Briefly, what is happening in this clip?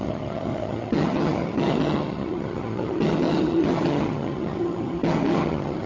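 Electric train pulling out and gathering speed: its motors whine, slowly rising in pitch, while its wheels clack over the rail joints in quick groups of two to four, the groups coming closer together as it speeds up.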